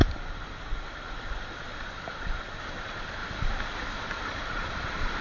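Steady rushing of a waterfall and a shallow rocky stream in a narrow gorge, an even hiss of water. A few sharp clicks come in the first half-second, and low bumps now and then.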